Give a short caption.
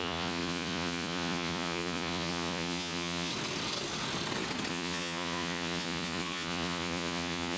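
A large pack of vintage Vespa and Lambretta scooters riding past together, their many small two-stroke engines running in a steady, dense buzz.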